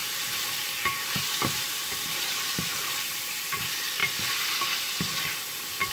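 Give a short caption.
Sliced turkey sizzling steadily in hot oil in a stainless steel pot.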